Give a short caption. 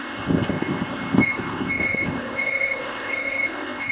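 Forklift reversing.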